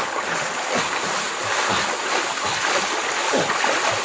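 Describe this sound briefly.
River water splashing and sloshing in quick irregular strokes as a person in the water pushes a small floating log boat along by hand, over a steady high hiss.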